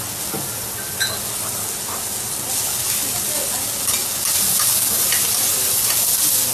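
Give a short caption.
Food sizzling in a hot pan while a metal utensil stirs and scrapes against it.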